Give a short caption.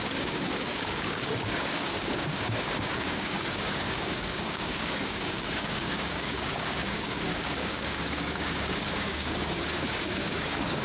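Steady rush of a swimming-pool fountain pouring water onto the pool surface, mixed with swimmers splashing.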